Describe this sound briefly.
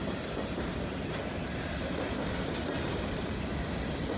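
Freight train of covered hopper cars rolling past close by: a steady rumble of wheels on rail with frequent clicks as the wheels cross rail joints.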